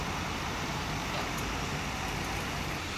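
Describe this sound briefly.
Hyundai excavator's diesel engine running steadily.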